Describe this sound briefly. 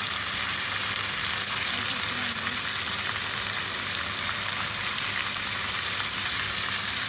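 Sliced gourd sizzling as it fries in a stainless steel pan, stirred with a metal spoon.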